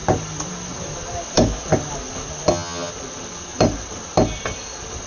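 Butcher's cleaver chopping through raw meat into a wooden chopping block: six sharp chops at uneven intervals, four of them loud.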